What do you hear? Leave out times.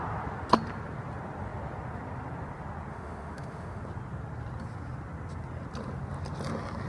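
Kick scooter wheels rolling on concrete past the camera with a few clacks.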